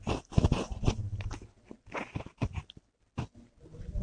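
A hand kneading and pressing a thick, cooled sweet dough against the bottom of a steel kadhai. It makes irregular soft squishes, scrapes and clicks, with a short pause a little after three seconds.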